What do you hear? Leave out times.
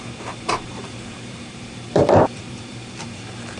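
Utility knife cutting through leather on a cutting mat, with scattered sharp clicks and knocks as the knife, ruler and leather are handled.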